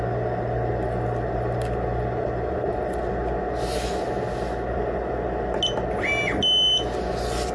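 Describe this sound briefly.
DDCS CNC motion controller beeping.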